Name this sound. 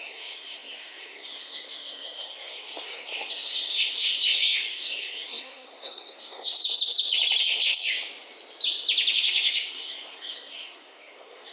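bird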